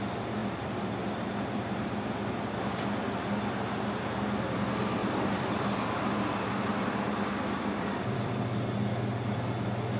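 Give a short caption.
Steady low mechanical hum of kitchen equipment, its pitch shifting a couple of times.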